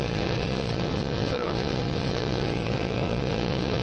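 Steady hiss and low hum of an open spacecraft air-to-ground radio channel between transmissions, with a brief faint voice fragment about one and a half seconds in.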